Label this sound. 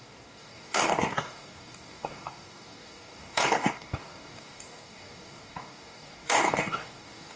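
pistol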